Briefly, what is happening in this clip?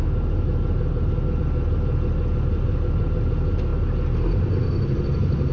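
Engine of a farm vehicle running steadily, heard from inside its cab while it drives a bumpy field road. The engine note shifts a few times along the way.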